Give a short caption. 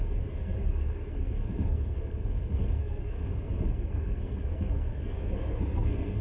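Moving passenger train heard from inside the carriage: a steady low rumble of the wheels running on the rails.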